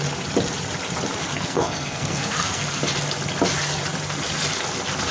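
Chicken and masala sizzling in oil in a nonstick kadai as a wooden spatula stirs it, with three light knocks of the spatula against the pan. The gravy is being cooked down to semi-dry.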